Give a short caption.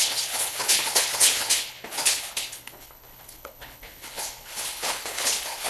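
Airsoft guns firing on full auto.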